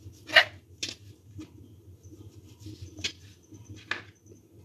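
Kitchen knife cutting the crusts off slices of soft white bread on a plastic cutting board: a handful of short, sudden crunching cuts and blade taps, about four in all, over a faint low hum.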